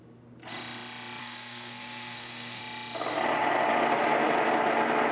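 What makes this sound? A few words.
grain mill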